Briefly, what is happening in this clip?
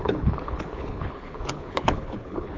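Trek Farley 9.8 fat bike rolling over a dirt trail: a steady rumble from the tyres, with scattered sharp clicks and knocks as it goes over bumps, and wind on the microphone.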